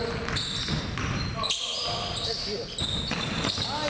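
A basketball bouncing on a hardwood gym floor, with irregular knocks, and short high squeaks of sneakers against the floor, in a reverberant gym among indistinct voices.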